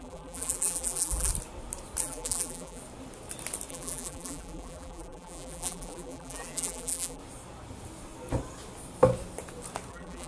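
Crinkling and rustling of craft materials being handled, in several short clusters, followed by two soft knocks about eight and eight and a half seconds in, the second the loudest.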